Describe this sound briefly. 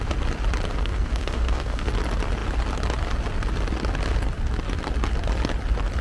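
Heavy rain falling steadily on an umbrella overhead, a dense, even hiss of countless drops.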